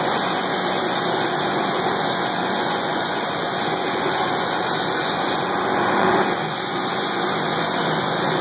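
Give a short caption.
Steady workshop background noise: an even hiss with a faint low hum and no distinct events.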